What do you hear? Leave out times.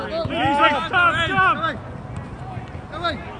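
Footballers shouting to each other on an open grass pitch.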